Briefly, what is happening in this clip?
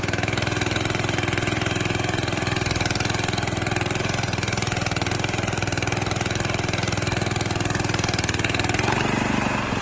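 Walk-behind tractor's small single-cylinder petrol engine running steadily while it pulls a hiller through loose soil, cutting a furrow.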